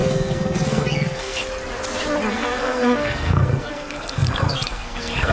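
Lion growling in a low, rasping rumble that stops about one and a half seconds in, followed by a few short low grunts; small birds chirp near the end.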